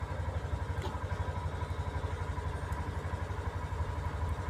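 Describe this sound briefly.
Steady low rumble of a running motor, with a thin steady tone above it and a couple of faint small clicks.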